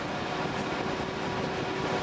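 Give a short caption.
DR V 75 diesel-electric locomotive under way, heard from its open cab window: a steady running noise of engine, wheels and wind with a held humming tone.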